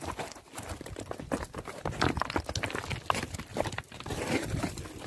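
Irregular crunching footsteps on loose stones, gravel and dry pine needles.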